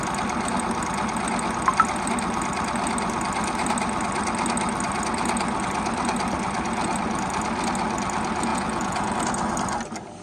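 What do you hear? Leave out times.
Juki HZL-009 computerized sewing machine running steadily at speed, sewing an overlock stitch along a fabric edge.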